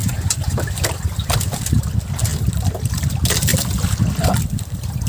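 Water lapping and splashing against the hull of a wooden outrigger boat over a steady low rumble, with scattered short splashes and clicks.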